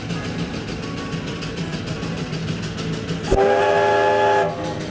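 1915 Frick single-cylinder steam traction engine running with a steady, even exhaust beat. About three and a half seconds in, its steam whistle sounds one loud blast of about a second, several tones at once, then cuts off.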